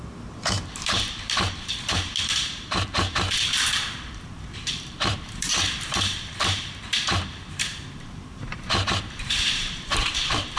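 Airsoft rifles firing rapid single shots in an irregular string of sharp clicks and cracks, starting about half a second in, with short rustling hisses between volleys.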